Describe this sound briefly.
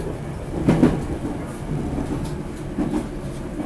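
Running noise inside a 373 series electric train, heard from the vestibule of a motor car.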